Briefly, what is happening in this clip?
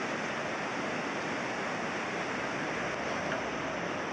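Fast mountain stream rushing over boulders: a steady, loud rush of water that barely changes.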